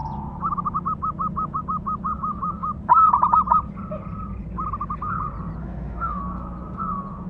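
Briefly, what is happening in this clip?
Zebra dove (perkutut) cooing.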